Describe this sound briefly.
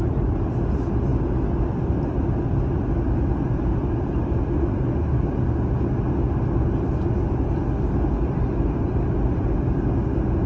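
Steady cabin roar of a Boeing 737-800 in flight, heard from inside the cabin beside the wing: CFM56-7B jet engine and airflow noise, heaviest in the low range and unchanging throughout.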